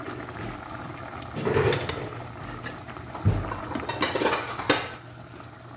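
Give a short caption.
A ladle knocking and clinking irregularly against a granite-coated cooking pot while chicken stew is stirred, after the glass lid is lifted off.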